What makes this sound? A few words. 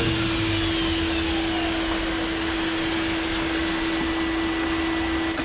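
motor hum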